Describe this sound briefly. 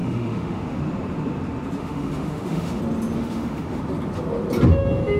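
Electric commuter train braking to a stop at a station.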